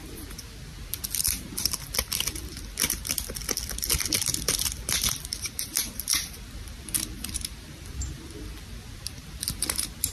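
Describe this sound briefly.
A Multipick Elite 6 Mountain rake working in the TSA 007 lock of a small metal combination padlock to rake it open.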